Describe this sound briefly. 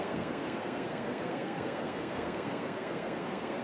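Steady rushing roar of whitewater as the Mississippi River pours over the rock falls of the Chain of Rocks rapids.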